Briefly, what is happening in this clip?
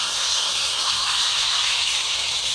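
Hot cooking oil sizzling steadily around a whole watermelon frying in a kadai, with the melon's water boiling off into the oil.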